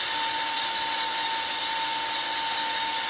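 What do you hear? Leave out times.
CNC router spindle running steadily with a high whine while its long bit cuts a rotating wooden blank on a rotary axis, a roughing pass that takes off chips. The cutting hiss stays even throughout.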